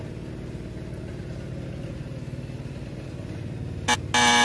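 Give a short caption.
A motor vehicle engine running steadily.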